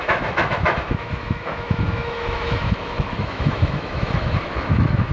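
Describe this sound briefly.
20 and 28 horsepower Minneapolis steam traction engines working in tandem under load, belted to a sawmill, their exhausts chuffing in a fast, steady rhythm.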